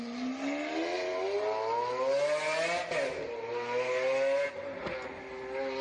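Lamborghini Aventador V12 fitted with an aftermarket Fi Exhaust system accelerating hard from a standstill. The revs climb steadily, drop sharply at an upshift about two and a half seconds in, climb again, and drop at a second upshift about four and a half seconds in.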